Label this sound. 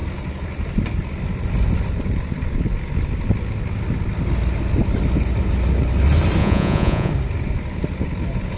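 diesel truck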